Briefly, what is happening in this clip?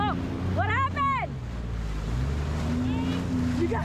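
Jet ski engine running steadily under way, with water spray and wind rushing. Voices call out over it a few times.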